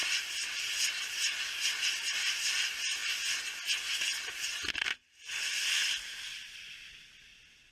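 Rocket motors of a girandola, a bamboo-framed flying firework wheel, burning with a loud, pulsing hiss, heard from a camera riding on the wheel. The sound cuts out almost completely for a moment just before five seconds in, comes back briefly, then fades away toward the end.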